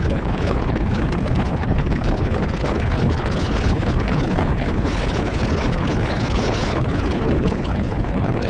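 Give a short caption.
Loud, steady wind buffeting the microphone as it is carried in a moving vehicle, with the rumble of travel underneath.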